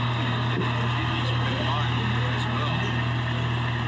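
NBA game broadcast audio: a steady wash of arena background noise with faint play-by-play commentary, over a constant low hum.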